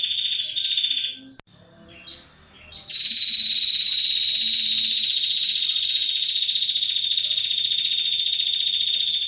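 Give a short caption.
Female ashy tailorbird (red-headed tailorbird) giving long, rapid, rattling trills.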